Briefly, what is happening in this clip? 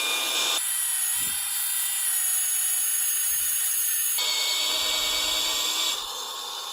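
Milwaukee M18 cordless magnetic drill running, its 3/8-inch twist bit cutting through the 1/4-inch steel wall of a square tube.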